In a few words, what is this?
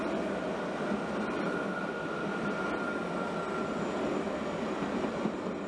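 tram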